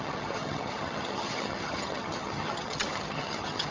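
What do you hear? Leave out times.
Steady outdoor background hiss with a few small clicks.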